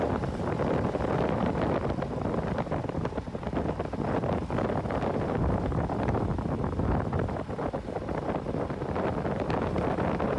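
Wind rushing over the microphone of a bike riding along a road, with the low rumble of the ride underneath and uneven buffeting throughout.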